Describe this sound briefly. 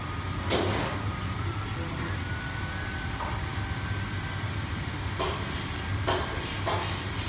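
Steady low rushing noise of a commercial kitchen's exhaust hood and wok stove.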